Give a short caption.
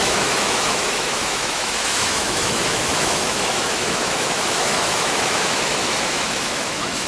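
Mediterranean sea surf breaking and washing up a sandy beach.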